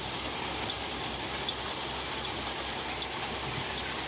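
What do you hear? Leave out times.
Dry bean harvester running steadily: a constant engine and machinery noise while bean plants are carried along its rod conveyor.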